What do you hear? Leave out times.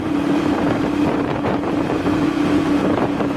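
Motor vessel under way in rough water: a steady engine drone under the rush and splash of waves breaking along the hull, with wind on the microphone.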